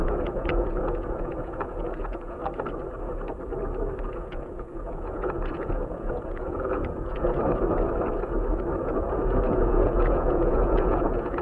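Wind buffeting the microphone of an action camera riding on a flying box kite: a steady rushing noise with a low rumble and many small scattered ticks and rattles. The sound cuts off suddenly at the very end.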